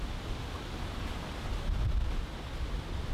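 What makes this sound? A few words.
river rapids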